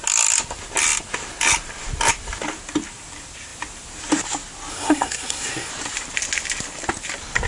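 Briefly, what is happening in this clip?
Hand tools and old motorcycle engine parts being handled during disassembly: scattered clicks, metal clinks, scrapes and rustles, fairly quiet.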